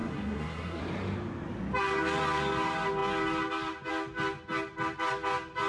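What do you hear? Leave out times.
Semi-truck air horn with several pitches: one long held blast.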